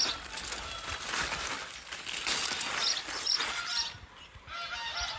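Geese honking faintly, a scatter of short calls that come thicker near the end. One sharp snap about halfway through.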